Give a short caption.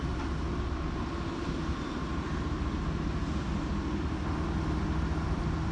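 Tugboat diesel engines running steadily under load at close range, a low even drone, with water churning in the propeller wash.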